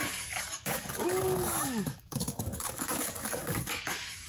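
Skateboard rolling on backyard ramps: a low rumble from the wheels, with a tone that rises and falls once for about a second, and several sharp clacks and knocks of the board and trucks.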